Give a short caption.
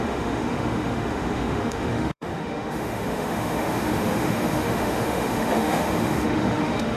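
A steady rushing, rumbling noise that grows gradually louder.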